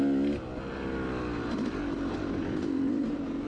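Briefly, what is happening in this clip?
Yamaha YZ250X 250 cc two-stroke single-cylinder engine under load, its pitch rising and falling again and again as the throttle is opened and rolled off. There are brief throttle cuts.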